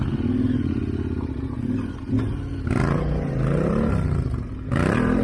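KTM 1290 Super Adventure R's V-twin engine running at low speed. It is given two short bursts of throttle, the pitch rising and falling back, about two and a half and four and a half seconds in.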